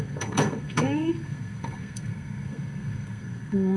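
A single sharp glass clink, a glass pipette tapping a test tube, about half a second in. It is followed by a brief rising voice sound and, near the end, a held hummed tone, over a steady low room hum.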